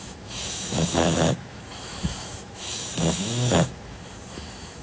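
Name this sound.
dog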